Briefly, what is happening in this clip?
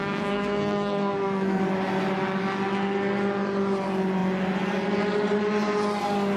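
Several four-cylinder stock car engines racing together around a short oval at high revs, their overlapping pitches sliding up and down as the drivers lift and accelerate through the turns.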